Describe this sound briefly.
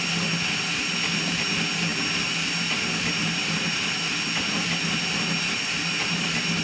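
Crossed-gantry 3D printer running a high-speed print: the toolhead's stepper motors and belts buzzing as it darts back and forth, over the rush of its cooling fans. A steady hum runs under a thin high whine.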